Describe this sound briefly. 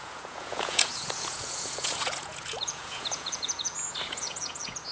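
A small bird chirping a quick series of short high notes.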